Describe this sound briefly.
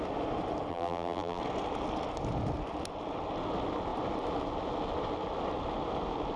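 Gravity speed trike rolling fast downhill: a steady, loud rumble of its wheels on rough asphalt mixed with wind rushing past, with no engine.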